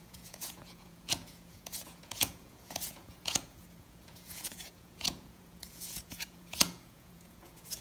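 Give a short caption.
Magic: The Gathering trading cards being flipped through one at a time in the hand, each card sliding off the stack with a soft snap.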